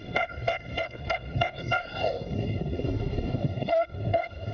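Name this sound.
horn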